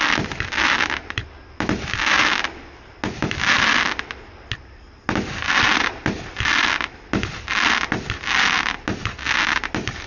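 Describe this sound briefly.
A multi-shot fireworks cake firing from the ground.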